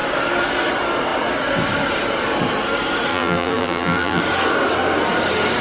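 Steady background noise: an even rumble and hiss with no distinct events.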